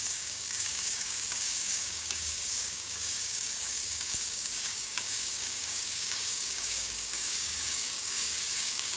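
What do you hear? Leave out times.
Chopped onions sizzling in hot oil in a metal kadai and stirred with a spoon.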